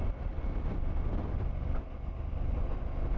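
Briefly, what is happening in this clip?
Suzuki Boulevard M50's 805 cc V-twin engine running steadily while riding, with wind noise on the microphone.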